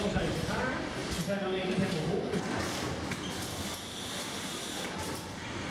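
Stroopwafel production-line machinery running with a steady mechanical hum, with people talking over it.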